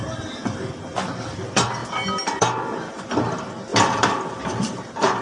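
Metal clinks and knocks as a steel shaft with a splined end is fitted into the aluminium hub of an ice cream mixer's paddle plate: a handful of irregular sharp strikes, the loudest about three and a half seconds in and near the end.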